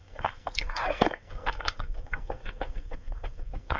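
Close-miked eating sounds from a person chewing spoonfuls of eight-treasure porridge: many short, wet mouth clicks, with a longer noisy sound about a second in.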